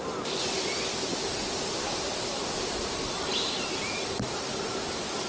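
A few faint, thin, high bird calls over a steady low hum, with one sharp click a little past halfway.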